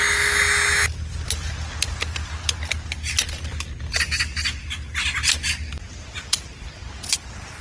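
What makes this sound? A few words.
small motor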